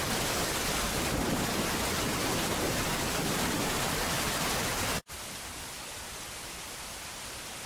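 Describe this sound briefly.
Steady heavy rain with low rolls of distant thunder.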